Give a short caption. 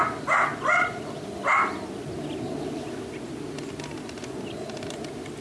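Dog barking.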